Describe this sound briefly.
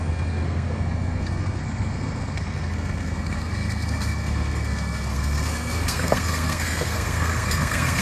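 Off-road vehicle engine running steadily at low revs while driving through deep, water-filled mud ruts.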